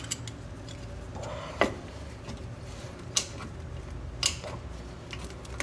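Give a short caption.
Scattered sharp metallic clicks and clinks as a brake shoe hold-down clip is worked onto its pin against the steel shoe and backing plate of a rear drum brake.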